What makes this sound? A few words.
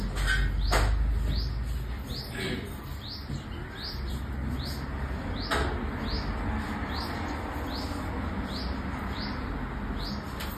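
bird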